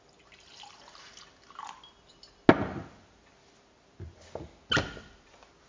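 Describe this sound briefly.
Whisky pouring from a glass bottle into a tumbler with a soft gurgle.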